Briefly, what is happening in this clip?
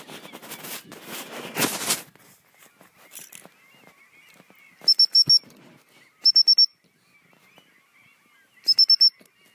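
Gundog training whistle blown in three bursts of three or four quick, high pips.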